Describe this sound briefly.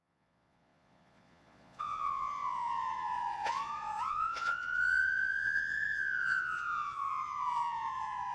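Police-style siren wailing in slow sweeps.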